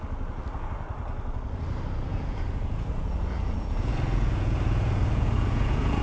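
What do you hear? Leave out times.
Royal Enfield Scram 411's single-cylinder engine running at low speed in city traffic, heard from the rider's seat.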